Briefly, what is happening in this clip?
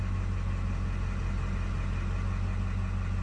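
A 2002 LB7 Duramax 6.6-litre V8 turbodiesel idles steadily, driving a PSC high-output power steering pump.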